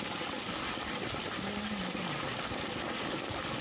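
Water gushing and splashing steadily from the open end of a PVC irrigation sub line and from many open drip lateral tubes onto sandy ground. The line is being flushed to clear out sand and bits of cut pipe.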